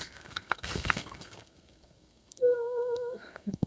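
Plastic gashapon capsules and their wrapping crinkling and crackling as they are handled for about the first second and a half. After a pause comes a short hummed note with a slight waver, then a few light clicks just before the end.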